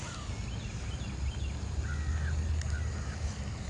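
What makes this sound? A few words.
wind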